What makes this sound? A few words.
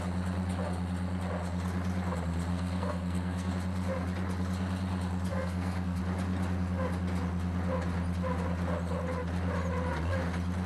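tractor engine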